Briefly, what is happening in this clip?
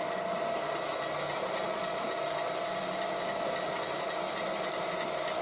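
A sharp click and a smaller one.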